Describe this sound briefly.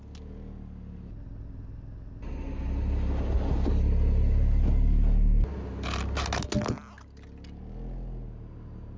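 A car tyre rolling slowly over and crushing a series of objects.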